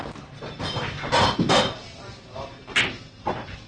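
Indistinct voices with a single sharp click about three seconds in.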